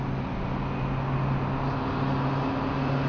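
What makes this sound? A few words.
engine rumble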